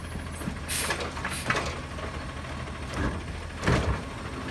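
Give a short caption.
Automated side-loader recycling truck at work: its diesel engine runs steadily while the hydraulic arm dumps and sets down carts with repeated clunks and bangs.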